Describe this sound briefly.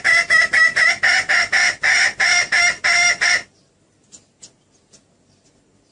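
Red junglefowl hen calling, played as a lure call.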